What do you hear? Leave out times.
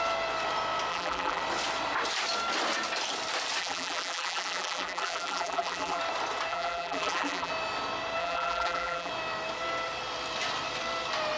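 Wooden pallets cracking and splintering as a truck crane's hydraulic scrap grapple grips and crushes them. Under it runs a steady whine from the truck's engine and hydraulic pump, which sags briefly in pitch several times as the grapple takes the load.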